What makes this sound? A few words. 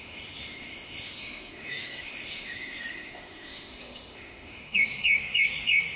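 bird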